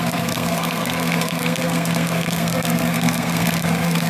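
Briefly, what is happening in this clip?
Underwater sound through a hydrophone: the MSC Grandiosa cruise ship's propellers and machinery as a steady low hum with several held tones, growing slightly louder, over scattered crackling clicks.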